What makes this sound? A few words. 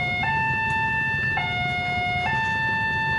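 level crossing alarm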